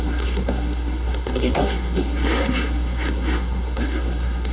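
Room tone during a pause: a steady low hum with a few faint clicks and rustles.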